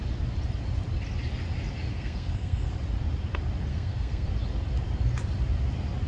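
Outdoor ambience: a steady low rumble, with faint bird chirps about one and a half seconds in and two light clicks later on.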